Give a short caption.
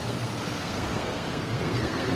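Toy trains running on a three-rail O gauge layout: a steady rushing rumble of wheels and motors on the track, with a low hum underneath.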